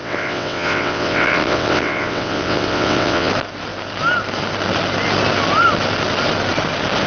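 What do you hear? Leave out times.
A steady rushing background noise.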